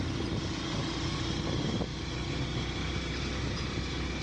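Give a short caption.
Steady mechanical drone, like an engine or motor running, under a constant noisy hiss that does not let up.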